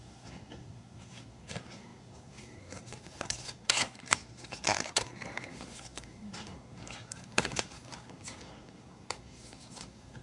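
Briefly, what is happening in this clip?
Trading cards and plastic card sleeves and holders being handled: faint, scattered crinkles, clicks and rustles with short pauses between them.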